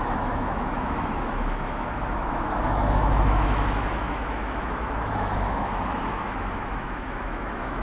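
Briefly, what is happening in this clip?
Road and traffic noise recorded from a moving vehicle in city traffic.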